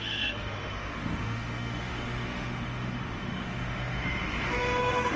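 Road traffic passing: a steady engine rumble and tyre noise, growing louder towards the end as a vehicle comes close.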